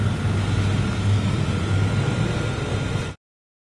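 Steady low rumble with hiss and a faint high whine, like machinery or traffic, cutting off suddenly about three and a half seconds in.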